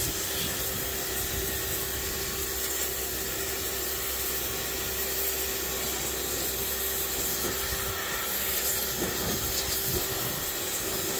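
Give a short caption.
Pressure washer running steadily, its water jet hissing against wooden deck boards.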